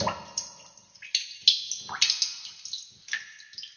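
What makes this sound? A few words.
water drip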